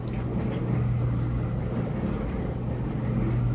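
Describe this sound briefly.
Steady low hum with faint background hiss, the room tone of a voice-over recording, with a few faint ticks.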